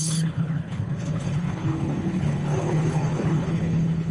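A steady low engine-like hum, with a short sharp metallic clink of hand tools about a quarter second in as the speed-sensor wires are handled for splicing.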